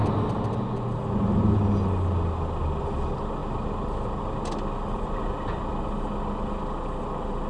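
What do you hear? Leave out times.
Truck's diesel engine and road noise heard inside the cab.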